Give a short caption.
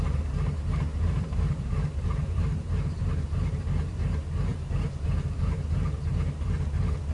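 A Ford 5.4-litre Triton V8 idling roughly, a steady low rumble that pulses unevenly. The rough idle is the sign of a cylinder not firing.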